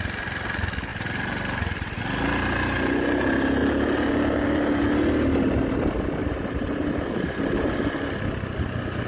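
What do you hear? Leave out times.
Motorcycle engine running during a ride, with wind on the microphone.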